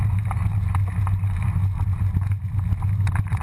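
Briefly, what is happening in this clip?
Mountain bike rolling down a rough, rocky dirt singletrack, heard from a camera riding along: a steady wind rumble on the microphone with constant small knocks and rattles from the bike over the bumps.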